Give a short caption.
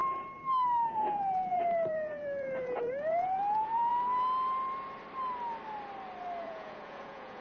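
Emergency vehicle siren sounding a slow wail.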